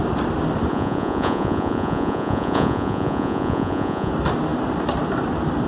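A toddler's hand tapping and patting a mirror: five sharp taps at uneven intervals, the loudest a little before the middle, over a steady background hiss.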